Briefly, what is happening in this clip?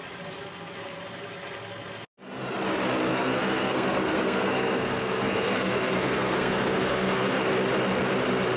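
A three-blade propeller with five-foot blades, rebuilt from a wind turbine and driven by a motor on 12 volts, whizzing around with a loud, steady whirring drone.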